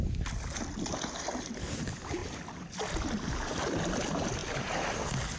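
Water splashing and sloshing as a hooked salmon thrashes at the surface against a landing net, louder from about three seconds in, with wind rumbling on the microphone.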